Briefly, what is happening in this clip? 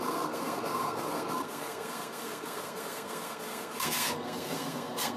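Laser engraver at work.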